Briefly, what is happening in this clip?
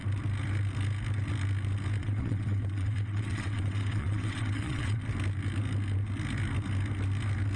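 Loud, steady low rumble of wind and road vibration picked up by a seat-mounted GoPro Hero 2 on a moving bicycle.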